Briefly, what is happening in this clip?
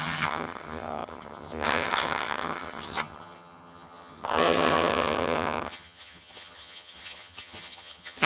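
Wartime weapons fire at night.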